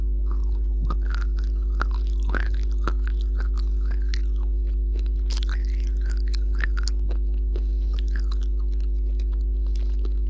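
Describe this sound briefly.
Close-miked biting and chewing of a dry, chalky block.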